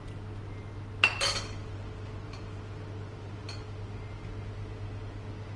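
Spoons and forks clinking on plates and bowls at a meal: a sharp ringing clink about a second in, followed at once by a second, with a few light taps scattered around them.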